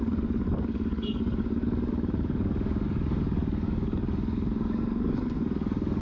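Motorcycle engine running steadily at an even pitch, with a low rumble underneath.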